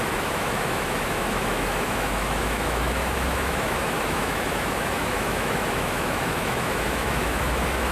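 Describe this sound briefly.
Fast-flowing river rushing over rocks and through rapids: a steady, even rush of white water.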